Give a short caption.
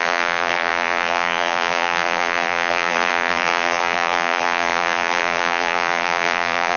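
Audience applauding.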